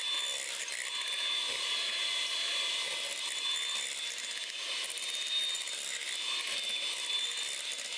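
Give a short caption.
A few faint clicks.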